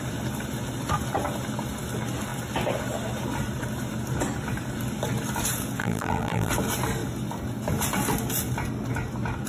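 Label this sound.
stirring pot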